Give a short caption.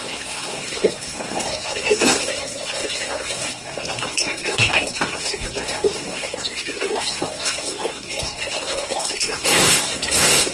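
Caged lovebird: scattered short, sharp high calls and clicks over a soft rustling background.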